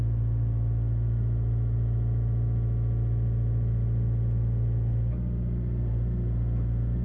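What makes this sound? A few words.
hydraulic breaker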